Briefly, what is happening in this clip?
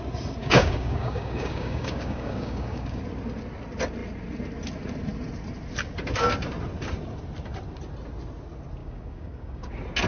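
Camper van's slide-out stove drawer and side compartment hatch being packed away: a string of separate metal clunks and knocks as the wok is lifted off and the drawer is slid in and latched.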